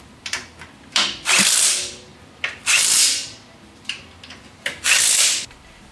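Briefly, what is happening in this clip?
Cordless power driver running bolts down in five short bursts, fastening a transmission bellhousing through an adapter plate to the engine block, with small clicks of handling in between.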